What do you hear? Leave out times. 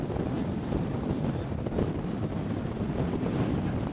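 Wind buffeting the microphone aboard a Beneteau Oceanis 45 under sail, over the wash of water along the hull and the choppy sea. The noise is steady and unbroken and is heaviest in the low end.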